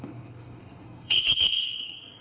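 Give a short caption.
Dog training whistle blown in three short, shrill blasts.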